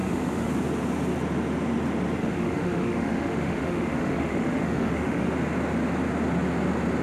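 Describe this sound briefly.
Crane machinery working a clamshell grab: its engine and winch running with a loud, steady drone.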